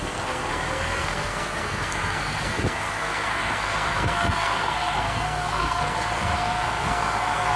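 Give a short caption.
A vehicle engine running steadily and getting gradually louder, with a steady whine over its low hum.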